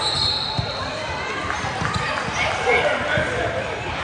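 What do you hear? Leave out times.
Basketball being dribbled on a hardwood gym floor, with indistinct voices of players and spectators echoing in the hall.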